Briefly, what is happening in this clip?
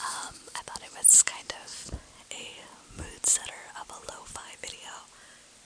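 Close mouth sounds right on a small inline cable microphone: lips and teeth nibbling at it, giving many small wet clicks, with breathy whispering.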